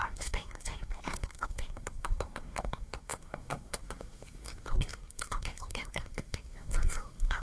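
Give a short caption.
ASMR mouth sounds close to the microphone behind a cupped hand: whispering mixed with rapid clicking mouth and tongue sounds.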